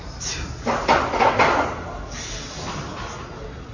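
Gym room sound: indistinct voices and a few knocks and clatter from equipment, loudest between about one and two seconds in.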